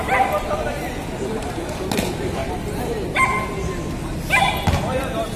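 Volleyball match play: one sharp slap of the ball being struck about one and a half seconds in, and a duller knock near the end, amid short shouts from players and spectators.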